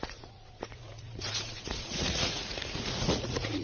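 Leaves and stems of climbing yam vines rustling and brushing as someone pushes in among them, starting about one and a half seconds in, over a steady low hum.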